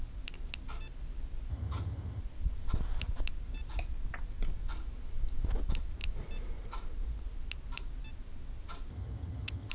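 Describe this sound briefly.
Thumb clicking the buttons of a Garmin Edge remote, with short high-pitched beeps from the Garmin Edge 130 cycling computer as it switches data pages.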